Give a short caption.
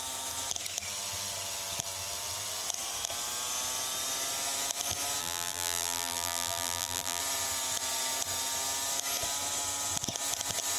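Go-kart engine at racing speed, recorded from on board over a steady hiss.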